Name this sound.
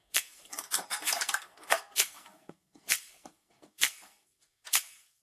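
clicks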